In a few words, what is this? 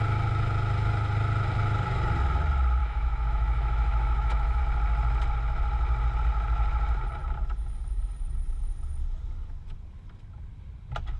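motorcycle engine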